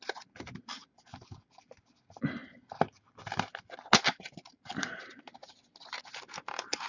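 Trading card packs and their cardboard box being handled: irregular wrapper crinkling, rustles and light clicks, with a sharper tap about four seconds in.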